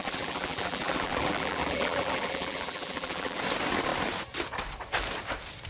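Steady rain pelting a small tent shelter, with a fast fine rattle in the hiss that swells around the middle; it cuts off about four seconds in, leaving a couple of faint knocks.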